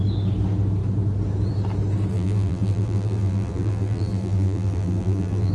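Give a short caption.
Steady low electrical-sounding hum with faint, scattered bird chirps.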